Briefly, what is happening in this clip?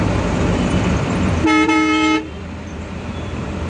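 Busy, crowded street traffic: engines running and vehicle horns honking again and again.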